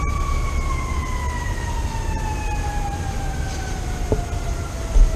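A siren sounding one wailing tone that rises slightly and then slowly falls in pitch, winding down over several seconds, over a steady low rumble. A short thud comes about four and a half seconds in.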